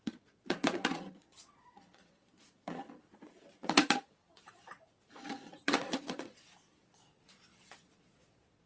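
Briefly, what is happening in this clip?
A metal tin and a clear plastic container knocked together and against the floor by a toddler: about five loud bursts of metallic clatter.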